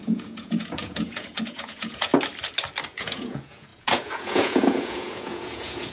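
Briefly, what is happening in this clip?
Papers rustling and small objects clicking and tapping as someone rummages through a bedside table.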